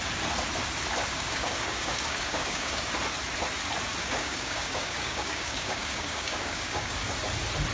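Steady rain falling: an even, quiet hiss with many small scattered drop ticks.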